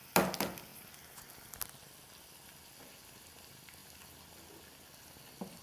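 Potato and beetroot pieces sizzling gently over low heat in a pot, cooking without added water. About half a second in there is a sharp clatter, and a few lighter knocks follow.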